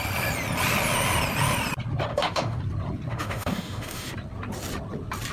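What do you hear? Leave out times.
Power drill running in short bursts, fixing roof tiles to a steel batten frame, with repeated knocks and clacks of the tiles being handled and laid.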